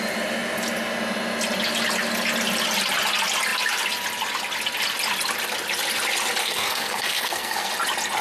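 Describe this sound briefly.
Kitchen tap running steadily into a stainless steel bowl while salmon roe is swirled and rinsed by hand.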